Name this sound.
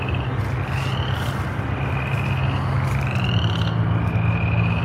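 frog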